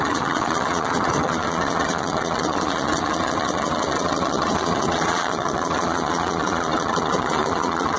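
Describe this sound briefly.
Caterpillar RD4 crawler bulldozer engine idling steadily.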